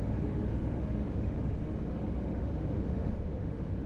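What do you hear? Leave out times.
Steady road noise of a car driving on a dirt road: engine and tyres on the unpaved surface, heard from inside, with a few faint clicks or rattles.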